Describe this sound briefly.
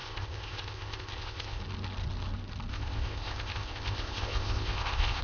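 Bicycle tyres rolling on a loose gravel path, a steady crackling crunch, with wind buffeting the action camera's microphone.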